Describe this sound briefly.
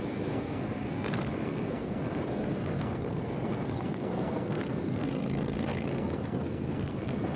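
Motorcycle engine running under way, heard from the bike itself with wind buffeting the microphone.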